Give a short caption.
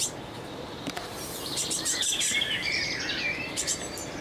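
Fledgling great tit begging for food.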